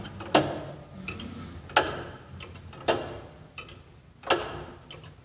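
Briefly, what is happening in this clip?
Tower clock movement ticking steadily.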